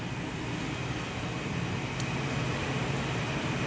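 Steady hum and hiss of industrial machinery and ventilation in a warehouse, with a faint tick about two seconds in.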